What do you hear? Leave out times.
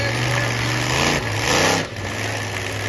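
Monster truck engine running and revving in repeated bursts.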